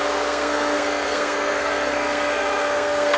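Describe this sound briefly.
John Deere 333G compact track loader's diesel engine running, its pitch rising and falling as it drives.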